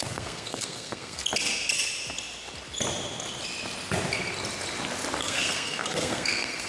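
Handballs being passed, caught and bounced on a sports hall floor, with running footsteps and repeated short squeaks of shoes on the court, echoing in the hall.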